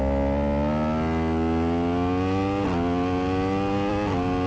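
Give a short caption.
Sport superbike engine running hard, loud throughout.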